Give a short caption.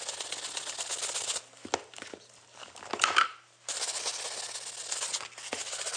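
Horsehair shoe brush swept rapidly back and forth over the leather uppers of a cowboy boot to knock off surface dust: fast scratchy brushing in several long runs with short pauses between.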